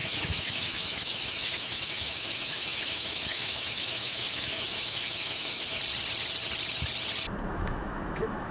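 Loud, steady hiss with a faint steady tone beneath it, cutting off suddenly near the end and giving way to quieter road noise.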